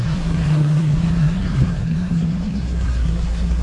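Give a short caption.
UAZ off-road vehicle's engine running steadily under load as the vehicle creeps along at low speed, its pitch wavering slightly.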